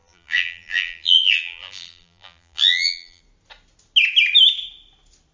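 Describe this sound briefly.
Caged male yellow-crowned leafbird (cucak hijau, the 'Medan' type) singing loudly and vigorously.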